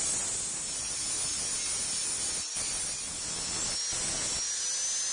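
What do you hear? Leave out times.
Handheld angle grinder with an abrasive disc grinding a steel knife blade clamped in a vise.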